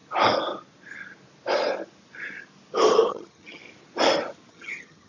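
A man breathing hard through his mouth, catching his breath after a set of heavy kettlebell swings: a loud exhale roughly every second and a quarter, with quieter inhales between.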